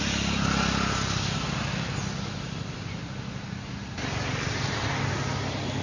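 A motor engine running steadily with a low hum. Its sound shifts abruptly about four seconds in.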